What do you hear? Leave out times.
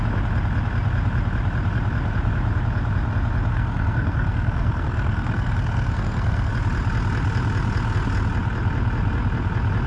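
Toyota LandCruiser 200 Series' 4.5-litre twin-turbo V8 diesel idling steadily, heard close up from underneath the vehicle. The engine is kept running with the transmission at operating temperature so the automatic transmission fluid level can be checked at the check plug.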